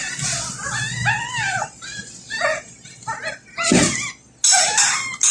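Very young tabby kittens mewing, many short high calls that rise and fall. About three and a half seconds in there is a single thump, then three short, sharp, louder bursts near the end.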